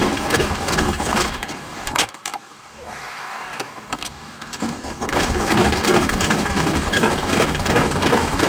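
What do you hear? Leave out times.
Repeated attempts to start a 1981 VW Rabbit's turbocharged diesel engine that has sat for about four months. The engine is cranked in three bursts with quiet pauses between them.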